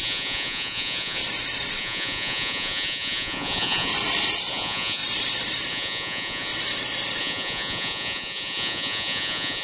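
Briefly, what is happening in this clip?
Carbon arc torch held on the steel of a warped excavator stick, giving a steady hiss that swells and eases a little, as it heats the metal for reshaping.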